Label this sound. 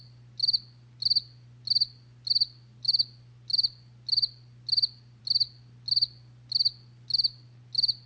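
cricket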